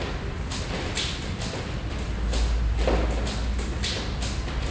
Raining in A Coruña (Spain)
Raining in A Coruña recorded from a seventh floor. The microphone was pointing at a inner courtyard.